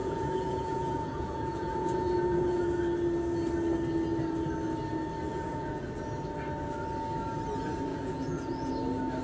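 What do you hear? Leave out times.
Singapore MRT train running, heard inside the passenger car: a steady rumble with a constant high whine and a lower whine that slowly falls in pitch.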